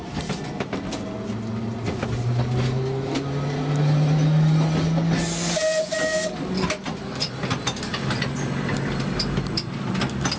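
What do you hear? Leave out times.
Narrow-gauge electric tram running, heard from the driver's cab.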